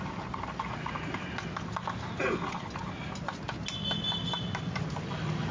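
A spoon clinking irregularly against a small steel bowl as eggs are beaten, over a steady low hum.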